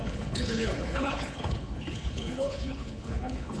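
Basketball practice on an indoor court: a ball bouncing amid players' voices and calls across the hall.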